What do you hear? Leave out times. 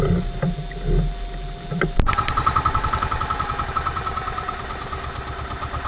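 Outrigger boat's engine running while under way, a steady pulsing drone heard across a few cut-together clips.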